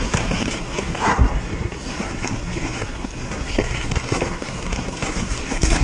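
Specialized Turbo Levo mountain bike rolling down a rocky, leaf-strewn dirt trail: tyre noise over stones and leaves with the bike rattling and clattering. A hard knock about a second in and another near the end as the wheels hit rocks.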